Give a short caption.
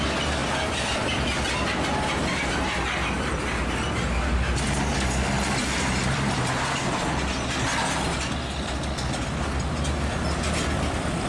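Heavy diesel container trucks and motorcycles passing on a busy road, a steady, loud engine and traffic rumble.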